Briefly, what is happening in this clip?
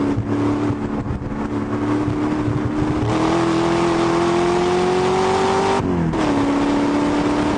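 A race-prepared MGB's 330 bhp Rover V8 heard from on board under hard acceleration.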